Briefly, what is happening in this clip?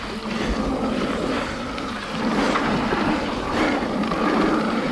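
Mountain bike riding down a dirt trail: wind buffeting the microphone over the rush of the tyres on dirt, with scattered knocks and rattles from the bike over bumps.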